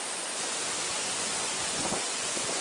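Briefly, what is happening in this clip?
Steady, even hiss of Ōko Falls, a tall waterfall plunging into its pool.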